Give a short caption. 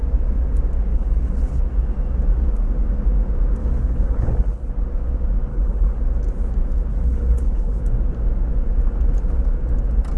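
Daihatsu Copen convertible driving along: steady engine and road noise dominated by a heavy low rumble.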